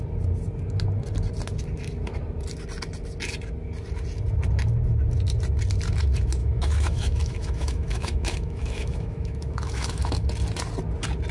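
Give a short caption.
Thin foil wrapper crinkling and crackling as it is peeled off a heart-shaped chocolate lollipop.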